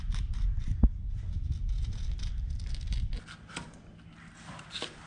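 Knife slicing and scraping along a thazard's backbone while filleting it on a cutting board: a run of short scraping strokes. A low rumble underlies the first three and a half seconds and stops suddenly.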